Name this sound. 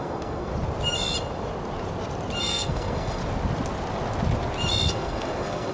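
bird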